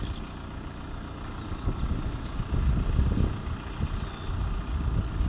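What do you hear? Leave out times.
Tractor engine running steadily, driving a Metal Fach front-loading bale wrapper as it wraps a round bale. Wind buffets the microphone in irregular gusts of low rumble.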